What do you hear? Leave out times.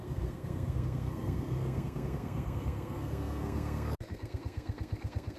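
Small motorcycle running on the road, a steady engine note mixed with wind noise.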